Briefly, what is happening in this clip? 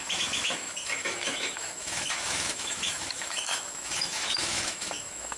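European goldfinches of the brown-pastel major mutation fluttering their wings and hopping on and off perches, with short scattered chirps and call notes.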